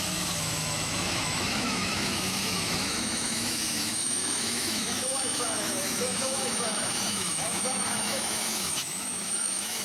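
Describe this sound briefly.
Case IH diesel pulling tractor running at full power down the pull track, its engine note wavering.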